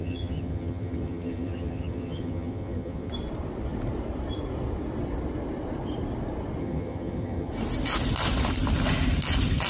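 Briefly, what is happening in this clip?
Insects trilling steadily at a high pitch.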